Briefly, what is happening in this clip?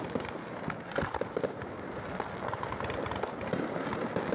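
Aerial fireworks shells bursting in a display: a dense run of sharp bangs and crackles.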